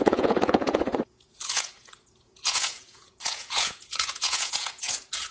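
Takis rolled tortilla chips shaken in a closed plastic container: a dense, loud rattle for about a second. Then crunchy bites and steady chewing of the sauce-coated chips, about four crunches a second.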